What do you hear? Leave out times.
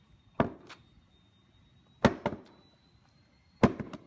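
Hatchet chopping into a wooden 4x4 post.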